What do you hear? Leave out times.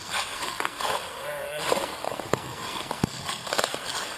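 Hockey goalie's skate blades scraping and carving on the ice during crease movement drills, with a series of sharp knocks as stick and pads hit the ice.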